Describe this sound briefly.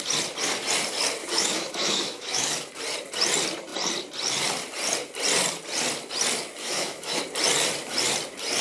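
Exceed RC Drift King electric drift car sliding on a hardwood floor: a rough, rasping scrub of the tyres on the wood.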